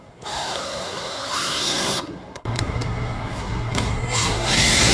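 Cordless drill turning an M5 tap to cut threads in holes drilled in the steel body of a Toyota Land Cruiser Troopcarrier. It runs in two goes with a short stop about two seconds in, its motor whine rising and falling in pitch as the trigger is eased on and off, and the second run is louder.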